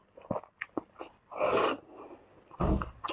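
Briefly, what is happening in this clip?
A person eating wide noodles from a bowl of chili-oil broth, picked up close by a clip-on microphone: wet chewing and soft mouth clicks throughout.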